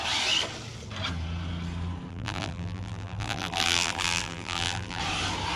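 Radio-controlled car driving on asphalt in repeated bursts of throttle, its motor whining up and its tyres scrabbling over the surface.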